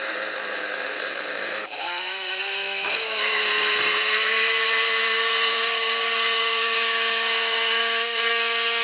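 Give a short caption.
Hardwood Mills GT40 portable bandsaw mill running as its blade cuts lengthwise through a large shining gum (Eucalyptus nitens) hardwood log, almost the log's full width.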